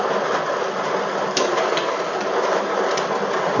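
Lottery ball-draw machine running, its numbered balls tumbling in the mixing chamber: a steady rushing rattle with two sharp clicks about a second and a half and two seconds in.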